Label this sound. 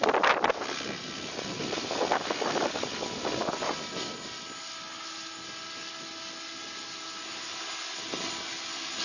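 model helicopter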